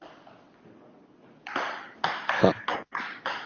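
A run of bright, ringing pings, several a second, starting about one and a half seconds in after a quiet opening.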